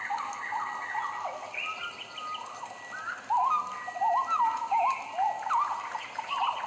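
Birds singing and chirping: a dense run of short, quickly rising and falling calls from several birds, louder from about halfway through.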